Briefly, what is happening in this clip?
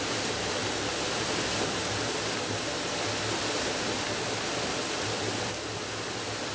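Small waterfall: stream water cascading over flat rock ledges in a steady, even rush.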